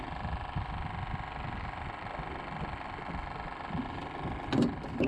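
A boat's motor running steadily with an even drone. A sudden clatter of sharp knocks about four and a half seconds in is the loudest moment.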